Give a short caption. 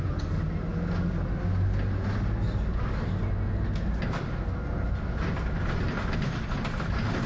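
Volvo B7RLE single-decker bus under way, heard from inside the cabin at the front: the six-cylinder diesel's low drone shifts in pitch a few times as the bus changes speed. Scattered clicks and rattles come from the bodywork.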